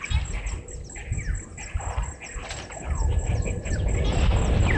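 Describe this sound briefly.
Birds calling: many short, high, falling chirps, over a low rumbling noise.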